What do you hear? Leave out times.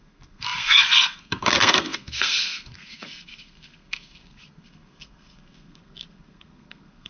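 A hand-held tape runner drawn along the back of a small cardstock mat in about six short strokes, laying down adhesive.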